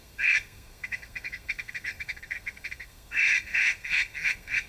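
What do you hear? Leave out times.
A dense, continuous chorus of high, fast-pulsing animal calls, broken by short gaps.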